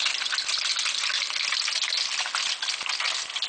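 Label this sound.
frying egg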